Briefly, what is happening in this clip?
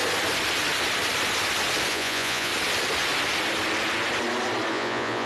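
A pack of MotoGP racing motorcycles, 1000 cc four-cylinder four-strokes, at full throttle together down the straight. Their engines blend into one loud, steady, dense engine noise.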